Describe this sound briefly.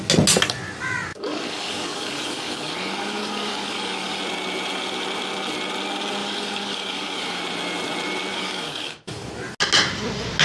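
Spoon scraping and clinking inside a steel mixer-grinder jar.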